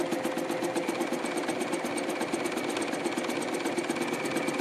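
Home sewing machine running steadily at speed, its needle stitching a three-step zigzag through folded-over elastic and knit fabric, with a rapid, even clatter of stitches.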